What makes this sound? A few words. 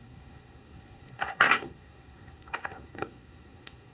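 scissors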